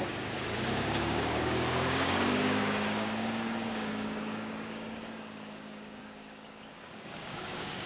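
A car engine pulling away, its pitch rising as it speeds up, then holding steady and fading as it drives off. A steady rushing hiss is left near the end.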